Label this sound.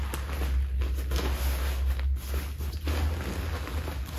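tent fabric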